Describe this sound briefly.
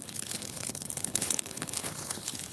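Dry twig fire crackling faintly.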